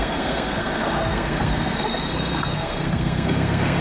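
Proton Satria's turbocharged Mivec engine and road noise heard from inside the cabin while driving: a steady drone.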